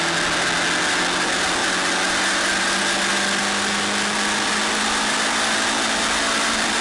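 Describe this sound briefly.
A Formula LGB F4 single-seater racing car's engine running hard, heard onboard.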